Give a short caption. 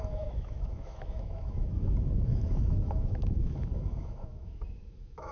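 Wind buffeting the camera microphone.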